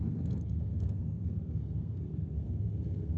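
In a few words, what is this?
vehicle engine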